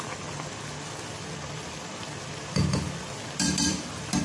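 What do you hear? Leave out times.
Spatula stirring and scraping through cooked rice in a pan.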